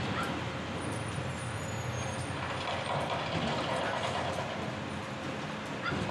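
Front-loader garbage truck's diesel engine running as it pulls up to a dumpster, with a cluster of sharp metal clanks and a hiss about two and a half seconds in as it comes to a stop.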